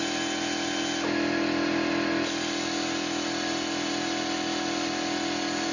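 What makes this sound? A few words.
air ratchet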